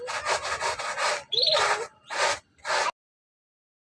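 Rough rasping strokes of hand work on the sculpture's shell, six strokes over about three seconds, with a short wavering squeak-like tone near the middle. The sound cuts off abruptly about three seconds in.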